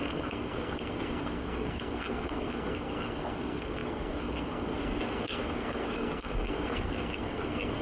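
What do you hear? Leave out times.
Close-miked chewing and wet mouth smacks of a person eating chicken wings, with scattered sharp clicks now and then.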